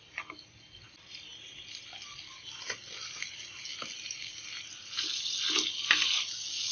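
Pieces of bain fish (spiny eel) sizzling as they fry in oil in a pan, stirred by a wooden spatula that scrapes and knocks against the pan. The sizzle swells about five seconds in.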